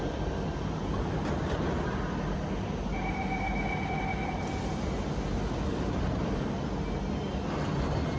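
Metro train running: a steady rumble and rush of the moving carriage, with faint high whining tones in the middle and again near the end.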